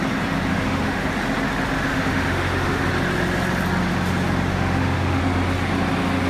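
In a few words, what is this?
diesel train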